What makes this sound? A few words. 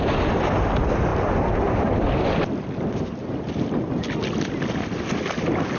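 waves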